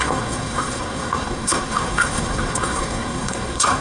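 Hard plastic wheel centre being forced into a tight rubber RC tyre by hand: faint rubbing and scattered small clicks, with two sharper clicks, one about two seconds in and one near the end.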